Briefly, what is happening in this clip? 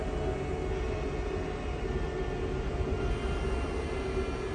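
Inside the passenger cabin of a UTTZ Gorozhanin trolleybus on battery-powered autonomous running: the electric traction drive whines in several tones that slowly drift in pitch with speed, over a steady low rumble of tyres and body.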